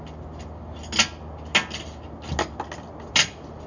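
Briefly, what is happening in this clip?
Tech Deck fingerboards clacking on a glass tabletop: sharp, irregular clicks and taps, about a dozen, as the little boards are popped and landed, over a steady low hum.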